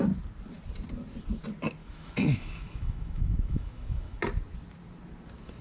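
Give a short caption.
Handling noises as the engine cowling of an outboard motor is lifted off and set down: a few short knocks and clunks.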